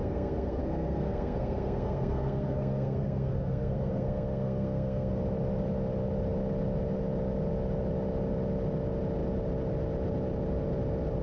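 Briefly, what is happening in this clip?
Motorcycle engine running under way, its pitch rising slowly over long stretches.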